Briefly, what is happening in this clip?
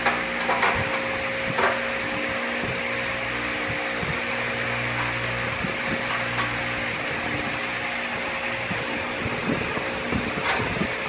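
Sheet-metal feed tray and housing of a 9FC21 corn mill knocking and clicking as the tray is fitted by hand.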